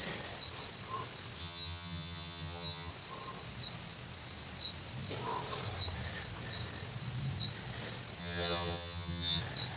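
A cricket chirping in a steady rhythm, about five short high chirps a second, faint against near silence, with a couple of faint rustles about halfway through.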